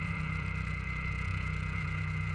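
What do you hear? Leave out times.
Motorcycle engine running under way, heard close up from the bike itself.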